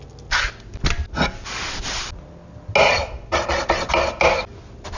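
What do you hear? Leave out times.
Kitchen food preparation: a knife cutting tofu and chopping shallots on a wooden cutting board, in runs of quick knocks.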